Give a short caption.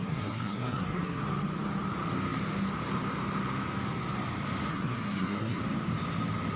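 Motor scooter engine heard from on board, running steadily at low road speed, with the hum of other scooters and traffic close around it.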